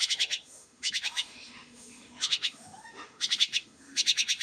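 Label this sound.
myna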